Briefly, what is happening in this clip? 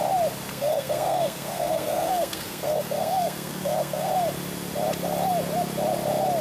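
Spotted doves cooing: short, throaty, arched coos in quick groups of two or three, repeating all through.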